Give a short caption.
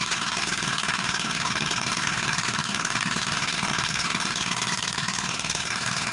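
Small vintage stationary engines running steadily.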